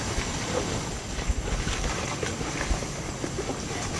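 Asian elephants feeding among dry plant litter: scattered crackles and snaps of dry leaves and stalks, with a sharper snap near the end, over a steady high hiss.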